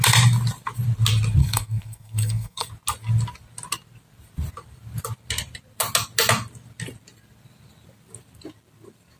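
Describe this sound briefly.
Small Phillips screwdriver turning the screws out of a sound card's case, with the case handled in the hands.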